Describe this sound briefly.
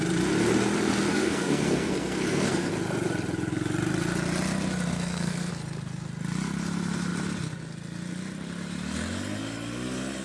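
Small youth ATV (quad bike) engine running steadily.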